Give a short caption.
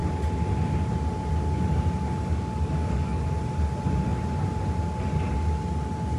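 Aizu Railway diesel railcar running: a steady low rumble with a thin, steady whine above it.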